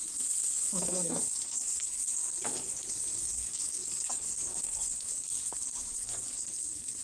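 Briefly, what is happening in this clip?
Oil sizzling steadily in a frying pan of chicken tikka pieces, with a few light clicks of metal tongs.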